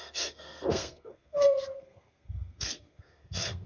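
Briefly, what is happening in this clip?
A person breathing hard.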